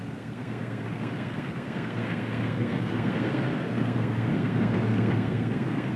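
Submarine surfacing: a steady rush of water and sea noise over a low hum, slowly growing louder.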